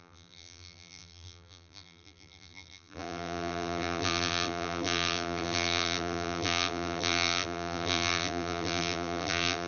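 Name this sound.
belt sander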